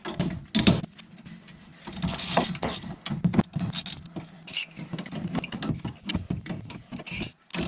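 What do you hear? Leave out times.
Irregular clinking, clattering and scraping of metal parts and hand tools being handled, many short knocks at uneven intervals with a few louder ones.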